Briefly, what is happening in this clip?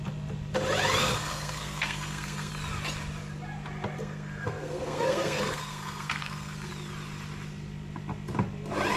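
Electric drill backing screws out of a wooden speaker cabinet to open it: three short runs of the motor, each rising in pitch as it spins up, with a few sharp clicks between them. A steady low hum sits underneath.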